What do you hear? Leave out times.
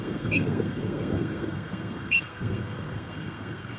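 A bird calling repeatedly.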